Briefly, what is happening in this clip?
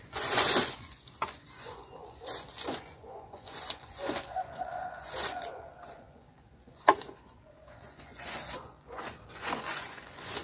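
Irregular rustling and crinkling handling noises.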